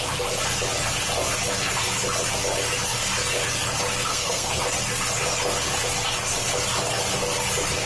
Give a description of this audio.
small microphoms in the well near old hydroelectric power station